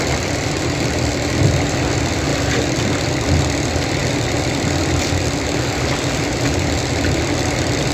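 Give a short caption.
A steady machine-like roar with a continuous low hum and no let-up.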